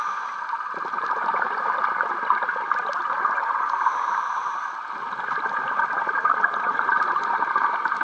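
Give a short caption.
Scuba diver breathing through a regulator underwater.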